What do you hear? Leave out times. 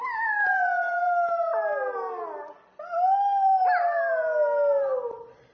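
Puppy howling: three long howls, each sliding slowly down in pitch.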